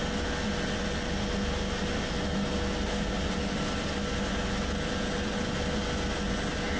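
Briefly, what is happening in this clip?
c2c Class 357 Electrostar electric train standing at the platform, its auxiliary equipment and air conditioning humming steadily with a constant tone.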